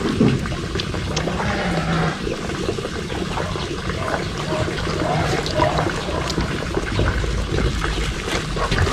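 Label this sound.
water stirring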